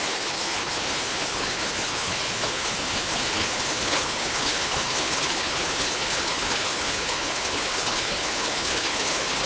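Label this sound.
rain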